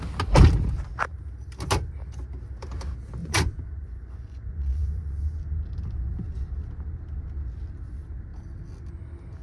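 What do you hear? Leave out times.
A 2013 Ford F-150 pickup's engine idling steadily as a low rumble heard inside the cab. Scattered clicks and knocks come over it.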